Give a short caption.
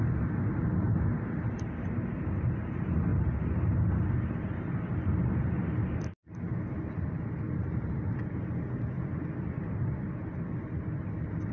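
Steady road noise heard from inside a moving car: engine and tyres on a wet road, a dense low rumble.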